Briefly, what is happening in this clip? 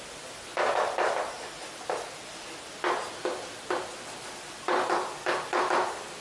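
Chalk writing on a chalkboard: quick taps and short scratchy strokes in bursts of a few at a time.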